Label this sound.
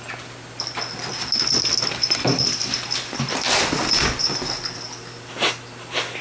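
dog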